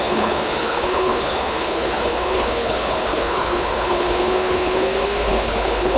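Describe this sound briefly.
Corded McCulloch electric chainsaw with a sharp new replacement chain cutting through a thick old wooden beam.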